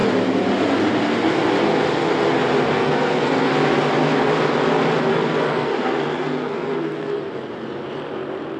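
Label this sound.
race car engines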